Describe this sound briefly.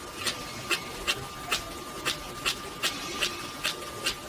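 Steel hair scissors snipping through a lock of hair.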